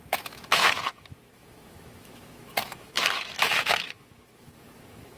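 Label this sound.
metal parts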